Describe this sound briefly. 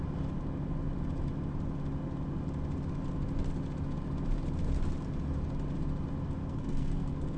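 Dennis Trident double-decker bus's diesel engine, heard from inside the bus, pulling hard.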